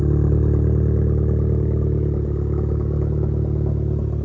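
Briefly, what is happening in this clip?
Mk7 Volkswagen Golf's turbocharged four-cylinder, breathing through a full custom straight-pipe exhaust with no catalytic converters, idling loud just after being started.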